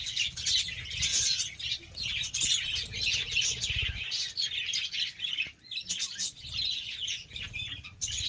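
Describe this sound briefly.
A flock of budgerigars chattering: a dense, unbroken mass of quick chirps and warbles, with wings fluttering now and then as birds fly in and out.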